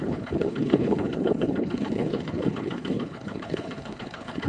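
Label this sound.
tractor engine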